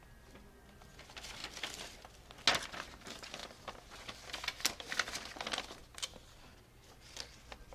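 Paper rustling and crinkling as a printed magazine page is handled, with irregular sharp crackles and one louder click about two and a half seconds in.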